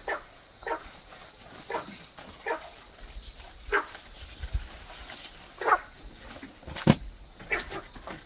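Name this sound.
dog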